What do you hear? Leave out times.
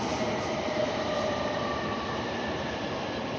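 Tokyo Metro 07 series subway train running through a tunnel, heard inside the car: a loud, steady rumble of wheels on rail with several whining tones that slowly fall in pitch as the train slows toward the next station.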